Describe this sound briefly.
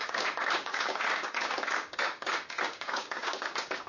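A small group of people clapping by hand. A few scattered claps come first.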